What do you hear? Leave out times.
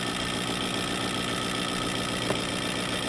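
A click from the bench supply's power switch.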